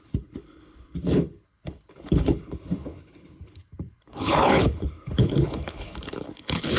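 Scratchy rubbing and sliding of trading cards and a cardboard card box being handled, then a knife blade scraping and cutting at the box, loudest a little under four and a half seconds in and continuing as scratching after that.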